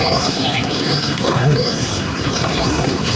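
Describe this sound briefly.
Small birds chirping repeatedly over a steady outdoor background, with faint sloshing of water as a fishing net is worked by hand through a shallow weedy pond.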